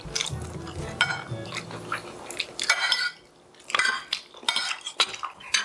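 Metal spoons and forks clinking and scraping irregularly against plates as two people eat.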